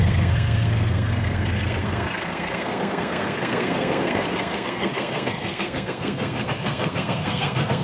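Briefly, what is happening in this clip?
Toy trains running on plastic toy track.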